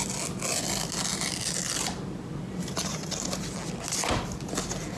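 A Lego trading card being torn up by hand: faint tearing and rustling, with a short lull about two seconds in and one sharp click about four seconds in.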